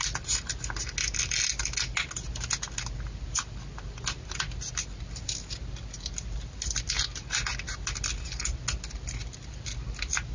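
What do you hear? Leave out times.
A narrow strip of origami paper being folded and creased between the fingers: an irregular run of faint crinkles and crackles.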